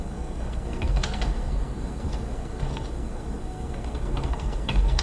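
Computer keyboard being typed in three short bursts of keystrokes, the longest near the end, over a low steady hum.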